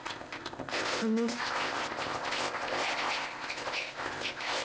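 Crisp chips pouring out of a crinkly plastic snack bag into a glass bowl: dense crackling and rustling of the bag with the chips rattling in. A short low hum sounds about a second in.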